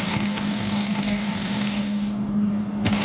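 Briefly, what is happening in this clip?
Gasless flux-core wire-feed welder laying welds on steel tubing.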